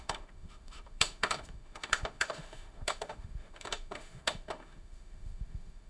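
Front-panel transport buttons of a Panasonic NV-HD635 VCR being pressed and released in quick succession: a run of sharp clicks, often in pairs, over about five seconds.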